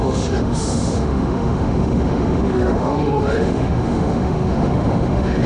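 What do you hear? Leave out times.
Steady road and engine noise heard from inside a taxi cabin at highway speed.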